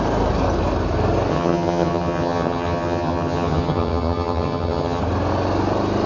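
Motorcycle engine running at low speed over a rough, muddy dirt road. About three and a half seconds in there is a knock, and the engine eases off briefly before settling back to its steady note.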